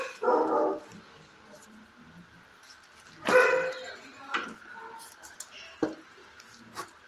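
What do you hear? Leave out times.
A dog barking in a shelter kennel.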